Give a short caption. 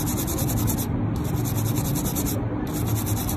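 Small brush scrubbing the bare charging-port pads of a phone circuit board, clearing leftover solder and flux after the port was desoldered. There are about five long scratchy strokes.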